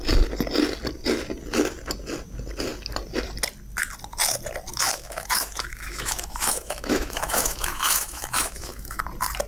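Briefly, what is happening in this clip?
Crisp corn ring puffs (Crax rings) being bitten off the fingers and chewed, a run of many sharp, dry crunches.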